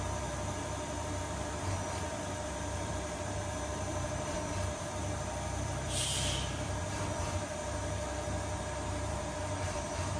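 Miyano BND 42S5 CNC lathe running: a steady machine hum with several steady tones over a constant hiss. There is a short burst of hiss about six seconds in.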